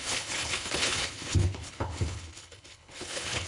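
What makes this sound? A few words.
bubble wrap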